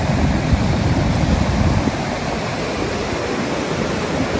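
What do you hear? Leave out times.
Rough Baltic Sea surf breaking and washing up a sandy beach, a steady noisy wash of waves.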